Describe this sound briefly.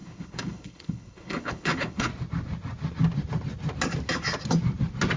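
Heated, foil-faced vibration-damping sheet (Aero Plus, 3 mm thick) being rolled out and pressed hard onto a car door's inner metal panel: a busy run of rubbing strokes with irregular clicks and knocks, pausing briefly now and then.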